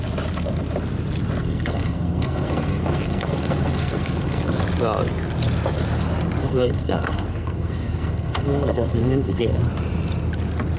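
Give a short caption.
A gill net being hauled by hand into a small wooden boat, water splashing and dripping off the wet mesh, over the steady low hum of an idling boat engine.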